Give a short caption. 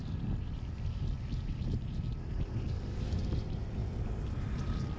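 Wind rushing over the camera microphone while riding a motor scooter at road speed, with the scooter's engine running underneath as a steady low rumble.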